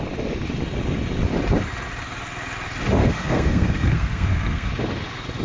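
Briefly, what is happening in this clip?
A vehicle running along a road, with strong wind buffeting the microphone in uneven gusts.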